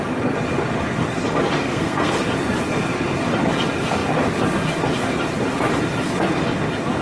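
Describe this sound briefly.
Vintage railway coach running along the track: wheels clicking over rail joints at irregular intervals over a steady running rumble, heard from an open coach window.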